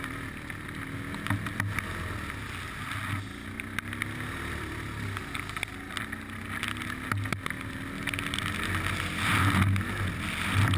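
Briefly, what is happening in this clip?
Four-wheeler ATV engine running under throttle, its pitch rising and falling as the rider speeds up and eases off, with water splashing up from the tyres through puddles and wind buffeting the microphone.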